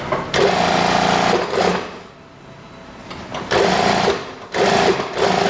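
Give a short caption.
Brother industrial lockstitch sewing machine stitching a seam along a fabric edge in three short runs.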